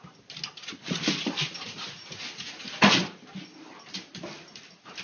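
Excited Siberian huskies making short vocal noises amid scuffling and knocks, with one loud sudden sound about three seconds in.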